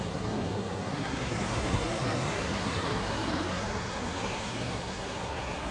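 Ocean surf washing onto a beach: a steady rush of breaking waves that swells a little about two seconds in, with wind buffeting the microphone.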